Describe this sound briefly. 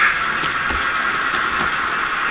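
HO-scale model trains running on the layout track, a clattery mechanical rolling with faint ticks.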